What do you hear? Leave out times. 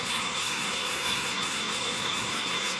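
Upright vacuum cleaner running steadily, its hose tool drawing air over a quilted comforter: a constant rush of air with a steady motor whine on top.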